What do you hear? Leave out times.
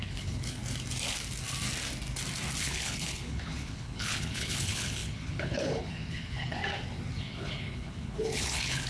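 Thin plastic freezer-pop bag crinkling faintly in a few short bursts as it is handled and fitted onto a plastic funnel.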